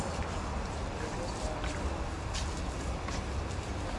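Open-air market background: a steady low rumble with a few faint clicks scattered through it.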